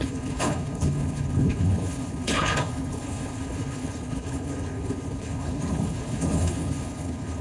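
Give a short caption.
Kitchen utensils knocking and clinking against cookware over a steady hum.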